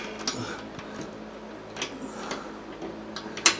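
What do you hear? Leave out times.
Irregular metallic clicks and clinks of a 10 mm spanner and socket knocking against small bolts and nylon locking nuts as they are fiddled into place by hand.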